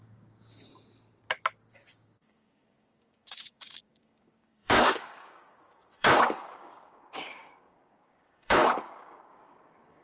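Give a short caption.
Gunshots on a rifle range.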